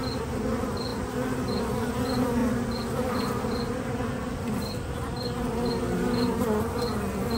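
Honey bees buzzing faintly around a hive entrance, a low, wavering hum, with a short high chirp repeating about twice a second.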